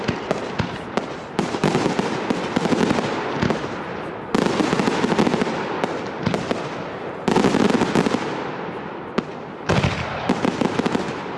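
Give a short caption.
Large professional fireworks display.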